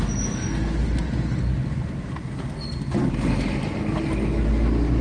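Low rumble of a motor vehicle engine running, swelling louder over the last second or so, with a sharp tap about three seconds in.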